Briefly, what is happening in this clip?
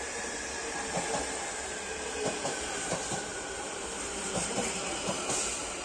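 Marmaray electric commuter train pulling in along the platform: a steady whine from its electric drive, falling slowly in pitch as it slows, with repeated clicks from the wheels over the rail joints.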